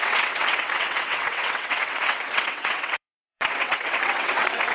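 Audience applauding: a dense, steady clatter of many hands clapping. The sound cuts out completely for about half a second just after three seconds in.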